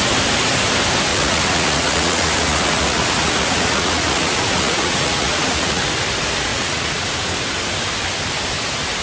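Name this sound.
waterfall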